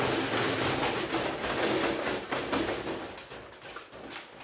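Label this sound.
washing machine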